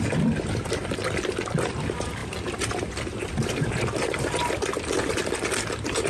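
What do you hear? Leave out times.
Several black piglets eating wet bran mash from a wooden trough: a steady run of wet chewing and slurping.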